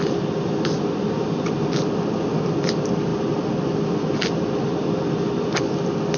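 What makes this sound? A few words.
puppies suckling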